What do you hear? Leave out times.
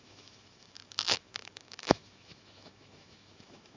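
Fingers tearing and pulling apart white sponge foam close to the microphone.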